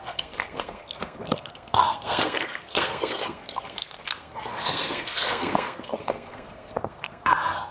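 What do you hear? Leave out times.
Close-miked biting and chewing of spiced, gelatinous head meat: the meat is torn off with the teeth and chewed with wet, irregular mouth sounds.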